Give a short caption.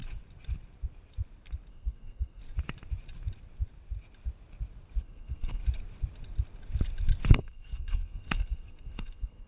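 Mountain bike rattling and knocking continuously as it rolls over rough, rocky dirt trail, heard close up from an onboard camera with a low rumble on the microphone.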